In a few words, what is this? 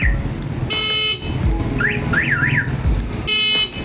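siren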